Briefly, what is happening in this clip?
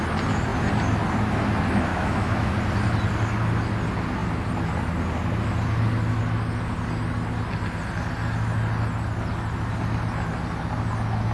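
Steady road traffic noise from passing cars, with the faint chattering of a flock of European starlings over it.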